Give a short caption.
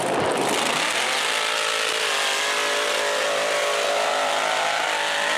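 Mega mud truck's engine running hard at high revs through a mud pit, its pitch dipping and climbing again a few times. Tyres are throwing mud.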